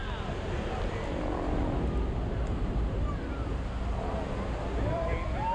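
The steady roar of the Horseshoe Falls and its spray, with wind buffeting the microphone aboard a tour boat at the foot of the falls. Passengers' voices and shouts rise over it near the end.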